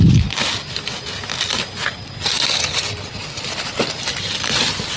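A low thump at the start, then dry grass and dead leaves rustling and crackling as a hand pulls through them at the base of a small tree.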